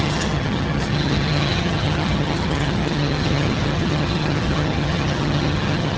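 Diesel locomotive running steadily: a low, even engine rumble under a steady rushing noise.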